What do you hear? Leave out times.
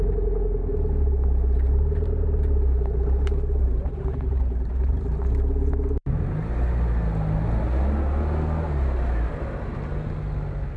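UAZ-469 off-road vehicle's engine revving up and down repeatedly as the truck crawls over rough snowy ground.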